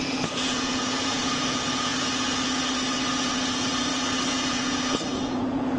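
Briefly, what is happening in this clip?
Steady machine hum with a strong low drone, from machinery running.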